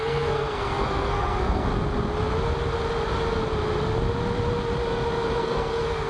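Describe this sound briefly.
Mini quadcopter's electric motors and propellers whining, picked up by its onboard camera.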